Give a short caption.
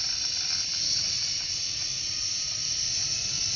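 Zip-line trolley pulleys running along the steel cable.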